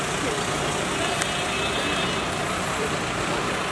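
Steady street traffic noise with indistinct voices of people nearby.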